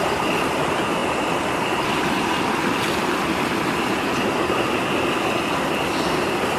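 Steady rushing of water among rocks, with a faint, steady high-pitched tone running over it.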